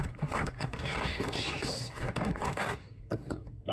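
Carded diecast cars in plastic blister packs being handled and slid over one another on a table: a run of scrapes, rustles and clicks, with one louder clack a little before three seconds in, then a short lull.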